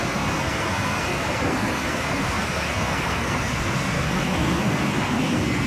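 A Lockheed Martin F-35B's F135 jet engine and lift fan during a vertical landing: a steady rushing jet noise as it hovers and sets down. Near the end a whine comes in, falling slightly in pitch.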